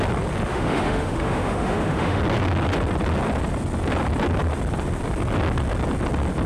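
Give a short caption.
Wind rushing and buffeting over the microphone of a phone carried on a moving motorcycle, mixed with the motorcycle running at road speed.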